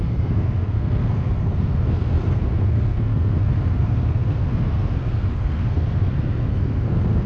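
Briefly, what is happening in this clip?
Wind buffeting a helmet-mounted camera's microphone while riding a small scooter: a loud, steady low rumble, with the scooter's engine hum faint underneath.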